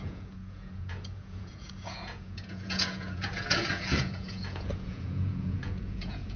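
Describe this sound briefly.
Scattered small clicks, rattles and rubbing as breeding equipment is handled, over a steady low hum like an idling engine.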